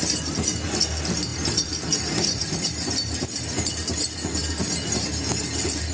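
Powwow drum group drumming and singing for a grass dance, loud, with a heavy steady low rumble on the camera's microphone.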